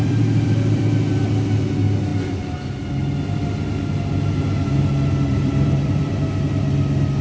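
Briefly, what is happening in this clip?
Twin-turbo 5.3 L L33 LS V8 running in a pickup on a chassis dyno, with a whine from the spinning driveline and dyno roller falling slowly and smoothly in pitch as they coast down.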